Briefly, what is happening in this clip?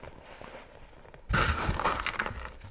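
Hands crushing clumps of dry baking soda and letting the powder sift through the fingers into a plastic tub: a steady run of soft crunching and crackling.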